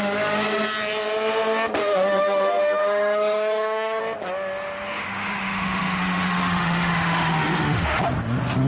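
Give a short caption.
Rally car engines at full throttle, several cars in turn. Each engine note climbs as the car accelerates, drops back at each gear change and falls away as the car slows for corners.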